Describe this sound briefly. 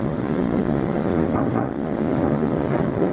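Steam locomotive running along the line, heard from on board the engine: a loud, steady running noise with the wheels clicking over the rail joints.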